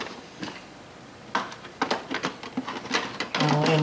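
Plastic clicks and knocks from hands working the waste ink pad box on the underside of an Epson XP-205 inkjet printer, pushing it along to release it, the sharpest click about a second in. A brief hum from a man's voice near the end.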